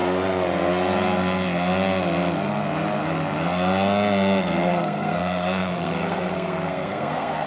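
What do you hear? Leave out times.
Propeller engines of two radio-controlled 3D aerobatic airplanes running.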